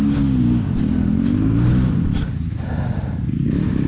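Enduro motorcycle engine revving, its pitch rising and falling about twice in the first two seconds and then running lower and steadier.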